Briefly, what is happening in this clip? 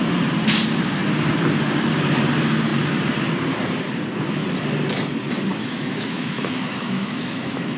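Garbage truck's diesel engine running steadily as the truck moves off down the street.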